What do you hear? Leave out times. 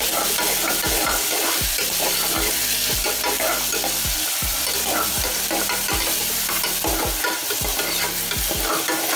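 Chopped onions sizzling in hot oil in an aluminium pressure cooker, a steady hiss.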